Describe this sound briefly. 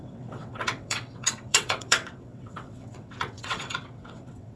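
Irregular metallic clinks and taps of a hand wrench working the top nut of a 1966 Chevrolet El Camino's front shock absorber.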